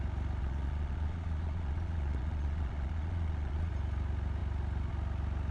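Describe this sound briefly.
Tractor diesel engine running at a low, steady idle.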